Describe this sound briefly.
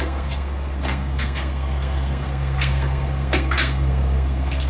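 Scattered light clicks and taps of a small hand tool working around the tub opening of a front-loading washing machine, over a steady low hum.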